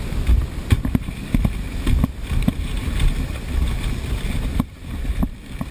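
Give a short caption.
Dog sled running over snow, heard from a camera on the sled: a steady rumble and hiss from the runners, with scattered knocks and jolts from the sled, and wind on the microphone.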